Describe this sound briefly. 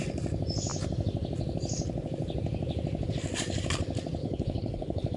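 Scattered light clicks and taps of bamboo fishing rods being handled and tied, over a steady low hum.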